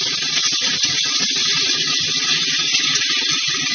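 Vegetables sizzling steadily in a hot oiled nonstick pan on medium-high heat as their moisture cooks off, with a spatula stirring and scraping through them. The sizzle stops abruptly near the end.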